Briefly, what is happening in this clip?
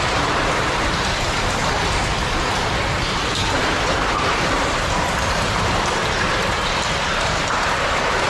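A steady hiss of moving water over a low, uneven rumble.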